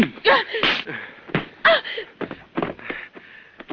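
Several sharp open-hand slaps, each followed by a woman's short cry or gasp.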